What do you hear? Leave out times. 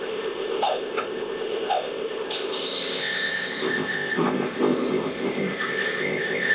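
Rikon bandsaw running with a steady hum while wood is fed against the fence.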